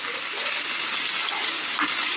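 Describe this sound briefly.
Sausage and potatoes sizzling softly in a skillet, the heat just turned down, with scattered light ticks.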